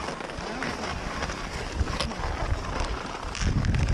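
Wind buffeting the microphone in gusts, with low rumbles that grow stronger near the end, over scattered clicks and scrapes of skis and poles on packed snow.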